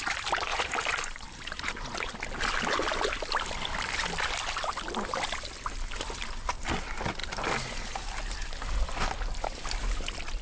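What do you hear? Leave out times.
Shallow muddy water splashing and sloshing, with many short, irregular splashes, as it is worked through by hand.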